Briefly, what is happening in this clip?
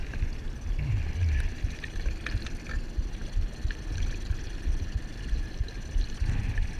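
Water lapping and splashing against an inflatable boat's hull, over a steady low wind rumble on the microphone, with a few small clicks as fish are handled.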